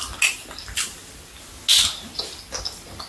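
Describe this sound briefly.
Close-miked eating: chewing with a few short, wet clicks and smacks spread out.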